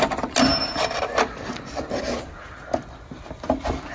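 Small clicks and scraping of a metal T-nut being pushed through a hole in a car hood's inner panel and slid into place by hand, with one sharper click about half a second in.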